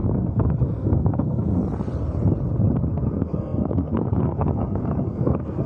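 Wind buffeting the microphone of a motor scooter on the move, a loud, constantly fluttering rumble over the scooter's engine and tyre noise.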